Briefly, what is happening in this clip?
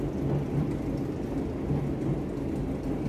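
Stationary exercise bike pedalled at a steady pace, its flywheel giving a continuous low whir.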